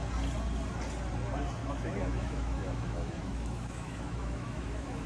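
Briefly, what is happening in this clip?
Steady low hum of a large store interior with faint, indistinct voices in the background.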